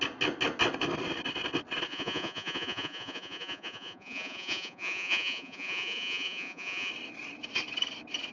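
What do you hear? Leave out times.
A hand-held turning chisel cutting a spinning plywood bandsaw wheel's pulley ring.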